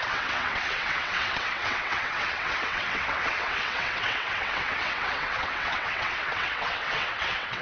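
Audience applauding: a steady, dense round of clapping from many hands.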